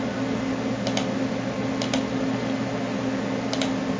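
A few faint computer clicks: a pair about a second in, another pair about two seconds in and one more near the end, over a steady low electrical hum.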